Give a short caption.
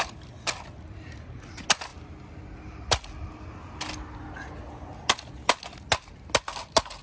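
A hand mallet smashing a plastic remote-control toy car on concrete, again and again. The blows are sharp cracks coming in quick runs of several strikes.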